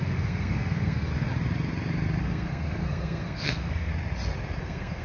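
Heavy truck engine running with a steady low rumble. A short hiss comes a little past halfway through, and a fainter one follows about a second later.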